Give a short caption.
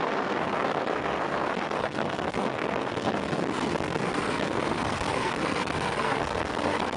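Dive boat under way: a steady rush of wind on the microphone and water along the hull, with the boat's motor running beneath.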